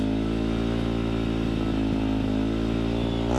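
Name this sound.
motorcycle exhaust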